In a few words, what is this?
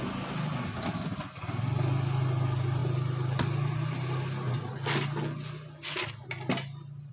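vehicle engine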